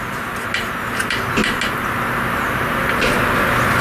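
Light clicks and taps of clear plastic dust-boot brackets being handled and fitted by hand onto a CNC router mount, about six small clicks, most in the first two seconds, over a steady faint hiss.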